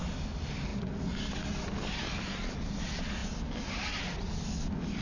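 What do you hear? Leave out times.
Gusty wind blowing across the microphone.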